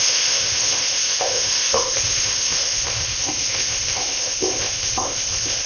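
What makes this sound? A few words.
frying food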